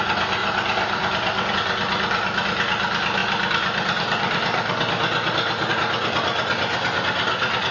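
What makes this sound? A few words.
motorcycle engine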